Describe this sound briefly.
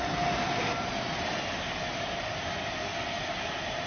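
Avanti West Coast Class 390 Pendolino electric express passing through at speed: a loud, steady rush of wheels on rail and air.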